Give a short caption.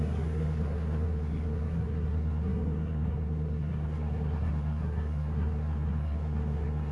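Koenigsegg Agera RS's twin-turbo V8 running at a steady idle.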